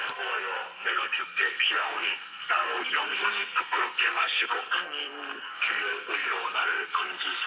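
Korean-language talk played through the small speaker of an AVI Radio FM/SCA receiver tuned to an SCA subcarrier station on 104.3 FM, with steady hiss under the voice.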